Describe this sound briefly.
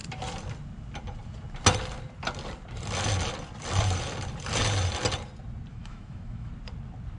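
Metal clicks and rattling of a minibike roller chain being handled as its master link and lock clip are fitted.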